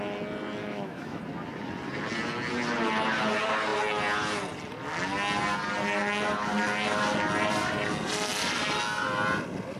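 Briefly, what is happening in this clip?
Gasoline engine of a large RC Extra aerobatic model plane (GP 123) running hard through aerobatic manoeuvres, its pitch sweeping up and down with throttle and passes.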